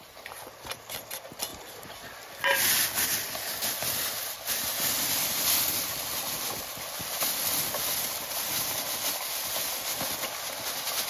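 A metal spoon knocks lightly against a cooking pot over a campfire. About two and a half seconds in comes one sharp metallic clank with a brief ring. After that, diced squash is tipped from a plastic bag into the simmering pot with a steady rustle and patter.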